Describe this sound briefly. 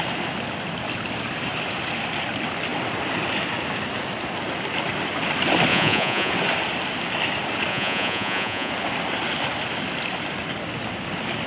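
Sea waves washing and splashing around rocks in the shallows.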